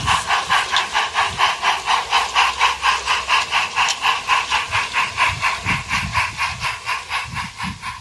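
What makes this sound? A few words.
model steam locomotive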